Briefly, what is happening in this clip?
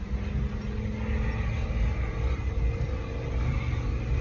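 Land Rover Discovery 2's engine revving up and easing off several times as it crawls over rocks.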